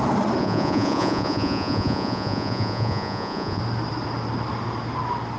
Sound effects > Vehicles
Tram arriving at a public transport platform. Recorded on the platform with the default device microphone of a Samsung Galaxy S20+ TRAM: ForCity Smart Artic X34